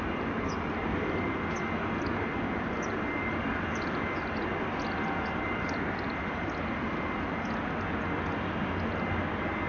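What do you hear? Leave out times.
Steady jet aircraft engine noise with a thin, high whine running through it.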